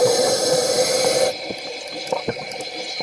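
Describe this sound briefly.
Scuba regulator breathing underwater.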